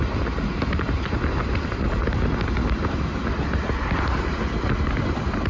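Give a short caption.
Diesel freight locomotives running, heard from a car moving alongside the train, mixed with road and wind noise.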